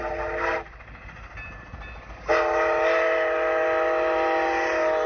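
Grand Canyon Railway No. 29, a 2-8-0 Consolidation steam locomotive, blowing its steam whistle for a road crossing: a short blast near the start, then a long blast held from about halfway in.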